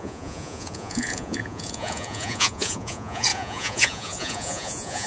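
Spinning reel being worked while fighting a hooked fish: scattered squeaks and a run of sharp clicks about two and a half to four seconds in.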